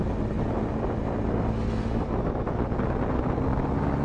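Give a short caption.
Bajaj Pulsar NS400Z's 373 cc single-cylinder engine running under way. Its pitch climbs several times as it pulls, under heavy wind noise on the handlebar-mounted camera's microphone.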